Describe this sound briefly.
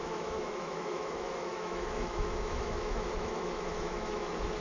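Honeybees buzzing at a hive entrance: a steady, many-winged drone.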